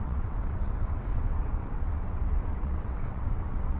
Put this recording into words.
in the Park, Environmental sounds, Traffic Sound, Tourist, Clammy cloudy, Binaural recordings, Zoom H4n+ Soundman OKM II